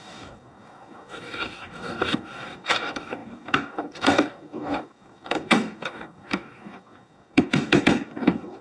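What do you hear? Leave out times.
Hands handling small plastic toy pieces and packaging from a toy doctor and dentist play set: irregular clusters of clicks, taps and rustles.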